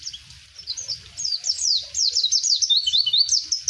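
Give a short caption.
White-eye (pleci) singing long, fast phrases of high, downward-slurred twittering notes, each phrase ending on a few lower notes, repeated with short breaks.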